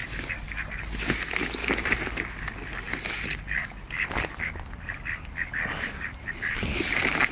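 A flock of mallard ducks quacking, with many short calls overlapping in quick succession.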